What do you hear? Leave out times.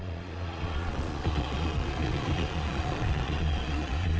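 Pesa 730ML diesel multiple unit passing a level crossing.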